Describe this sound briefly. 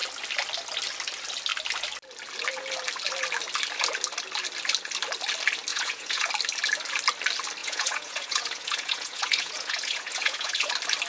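Small pond fountain spout splashing steadily back onto the water surface, a continuous dense trickle and spatter of drops.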